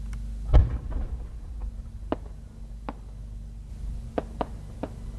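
A large 10-go (shakudama) firework shell fired from its mortar with one loud, echoing boom about half a second in. Then come scattered sharp pops of the small kyokudō attachments bursting as the shell climbs.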